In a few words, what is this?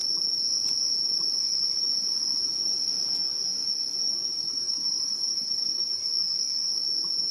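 insect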